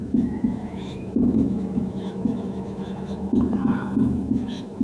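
Felt-tip marker writing on a whiteboard: a string of short strokes and taps with brief pauses, the busiest stretch coming a little past the middle.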